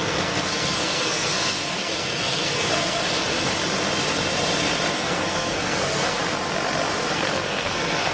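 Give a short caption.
Airbus AS350 Écureuil helicopter running on the ground with its main rotor turning: a steady turbine whine and rotor noise.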